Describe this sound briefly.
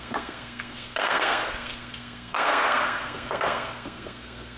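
Light knocks and clicks from the rear trunk trim and body panels of a Pontiac Fiero being handled.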